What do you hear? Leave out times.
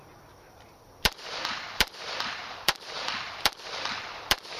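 Handgun shots fired in a steady string.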